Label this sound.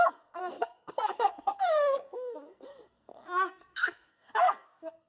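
baby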